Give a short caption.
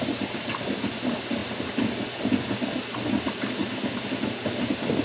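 Steady bubbling of water at a rolling boil in a water-bath canner, with a few faint clicks as jam is ladled into a jar.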